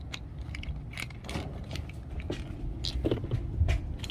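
Plastic meat injector being handled: a scattering of light clicks and scrapes as its needle is put back inside the barrel and the barrel is twisted closed.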